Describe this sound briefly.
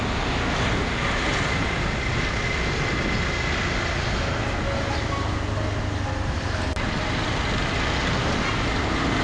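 Motorcycle riding on a street: its engine running steadily under a constant rush of wind on the microphone.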